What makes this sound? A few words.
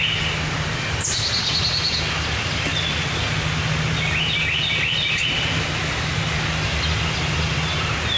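songbird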